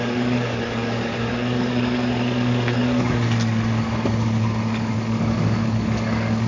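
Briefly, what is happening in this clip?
Bissell vacuum cleaner running with a steady motor hum and high whine over the rush of air as a hose attachment sucks at a shag rug.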